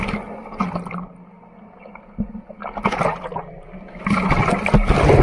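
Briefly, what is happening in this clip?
Whitewater rushing and splashing over a boat-mounted camera that dips in and out of the water, with gurgling and irregular surges of spray.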